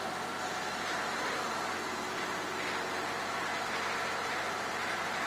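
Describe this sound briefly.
A firewood processor running, giving a loud, steady machine noise from its drive and conveyor.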